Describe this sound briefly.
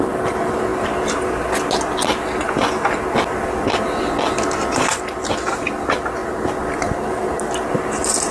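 Scattered clicks and taps of plastic takeout food containers and cups being handled, over a steady hum.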